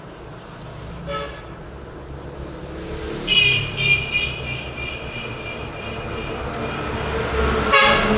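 Vehicle horns honking in street traffic: a short toot about a second in, a quick run of toots around four seconds, and a loud honk near the end, over a low traffic rumble that grows louder.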